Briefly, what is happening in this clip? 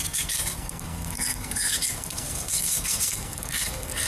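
Metal blade scraping along the wires of a wire grill grate to clean it, in clusters of quick, sharp strokes with short pauses between.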